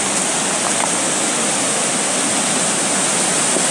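Steady rushing hiss of falling and flowing water from a waterfall and river, with two faint ticks, one about half a second in and one near the end.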